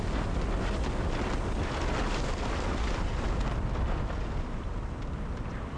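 Strong wind buffeting the microphone over the rushing, splashing water of choppy seas along the hull of a sailing yacht beating upwind in a gale.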